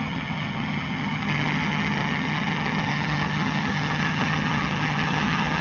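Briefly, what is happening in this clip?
Daedong combine harvester's diesel engine running steadily while it harvests rice, a constant low engine hum with a mechanical hiss from the working machinery over it.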